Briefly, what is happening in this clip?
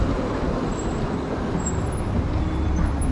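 Wind and road rumble from riding an electric vehicle.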